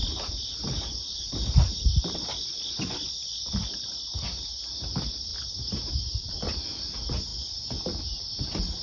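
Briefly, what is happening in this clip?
Insects chirring in a steady high drone.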